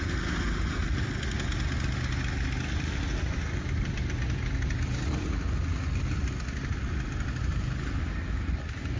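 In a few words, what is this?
traffic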